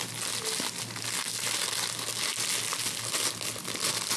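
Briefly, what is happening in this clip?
Thin plastic wrapping crinkling and crackling as it is handled and pulled off a foam squishy toy, in a quick irregular run of small crackles.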